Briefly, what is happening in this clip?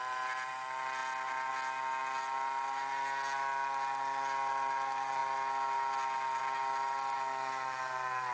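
Hall-sensor-switched pulse motor, a magnet rotor spinning on a steel shaft over a bifilar coil, humming as it speeds up.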